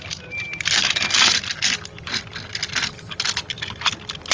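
Plastic toy train coach handled and rolled along plastic track by hand, giving irregular light clicks and clatter, with one sharper click near the end.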